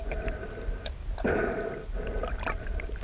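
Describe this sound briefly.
Underwater water noise.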